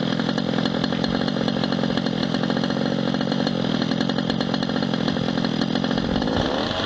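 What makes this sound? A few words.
RC car engine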